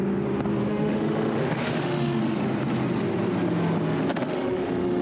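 Race car engines running past at the steady, low-rev pace of a full course caution, several engine notes overlapping and drifting slowly in pitch. Two sharp cracks from fireworks, one just after the start and one about four and a half seconds in.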